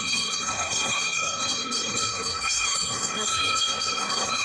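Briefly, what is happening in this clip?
Temple bells ringing continuously, several metallic tones overlapping and held without a break.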